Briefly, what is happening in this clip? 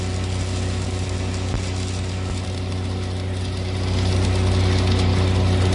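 Stick-welding arc on steel pipe, a dense steady crackle, over the continuous drone of an engine-driven welding rig running.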